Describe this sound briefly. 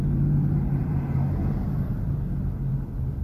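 Low, steady rumble of a car idling while stopped in traffic, heard from inside the cabin.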